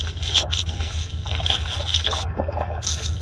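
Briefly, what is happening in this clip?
A hooked carp thrashing in shallow river water, splashing repeatedly as it is pulled in on a line.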